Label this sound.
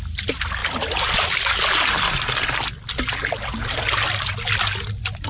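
water splashing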